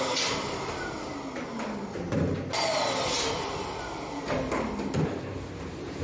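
Small electric balloon pump whirring: its pitch rises, then winds down slowly, twice, the second time about two and a half seconds in. Short knocks and rustles come from balloons being handled.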